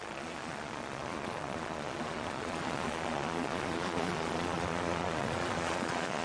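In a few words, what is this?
ocean waves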